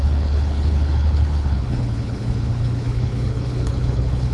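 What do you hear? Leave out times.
Steady low engine and road rumble of a car heard from inside the cabin while driving.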